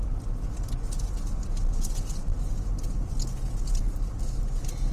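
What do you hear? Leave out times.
Car cabin noise while driving: a steady low rumble of tyres on the road and the engine, with scattered light clicks and rattles.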